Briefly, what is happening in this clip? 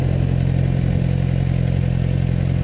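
Suzuki GSX-R600 inline-four engine.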